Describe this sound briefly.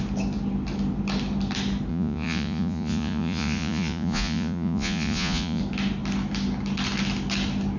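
Wax crayon scratching across a sheet of paper in a run of short, irregular strokes as a picture is coloured in. The scratching is faint, over a steady low hum.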